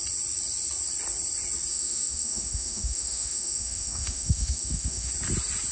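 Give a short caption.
A steady, high-pitched chorus of insects, crickets, chirring throughout.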